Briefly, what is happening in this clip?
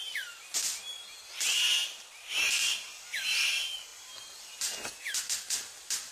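Male superb bird-of-paradise in courtship display: a few rustling swishes.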